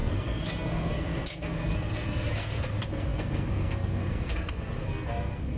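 LiuGong forklift engine running steadily, with a few sharp knocks over it.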